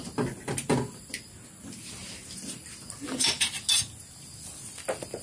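Scattered light clicks and scrapes of hands working electrical wires and plastic parts at the back of a Sharp washing machine, with two sharper clicks a little past the middle.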